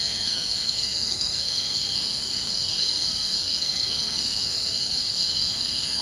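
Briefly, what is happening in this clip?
Insects chirring in chorus.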